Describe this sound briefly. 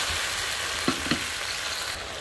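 Chicken pieces and sliced onions sizzling in oil in a karahi, frying steadily as they are stirred with a wooden spoon, with a few light knocks of the spoon against the pan.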